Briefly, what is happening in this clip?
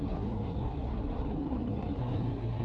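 Beta RR 450 enduro dirt bike's single-cylinder four-stroke engine running under throttle, its note stepping up and down as the rider works the throttle and gears on a rough trail.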